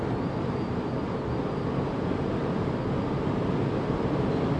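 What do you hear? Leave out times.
Steady tyre and wind noise inside the cabin of a Renault Zoe electric car cruising at highway speed.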